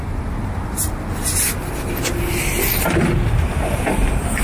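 A few faint clicks and knocks of a hand working the rear liftgate handle and latch of a Ford Escape, over a low steady hiss.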